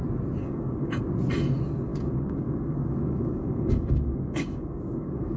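Car driving along a road, heard from inside the cabin: a steady low road and engine rumble, with a few short clicks and a brief low thump about two-thirds of the way through.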